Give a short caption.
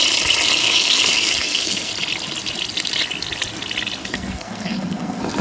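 1920s Kohler Selkirk toilet flushing soapy water.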